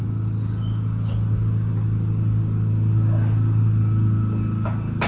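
A steady low mechanical hum, with a few light clicks near the end as a light fixture is handled and pressed into the body panel.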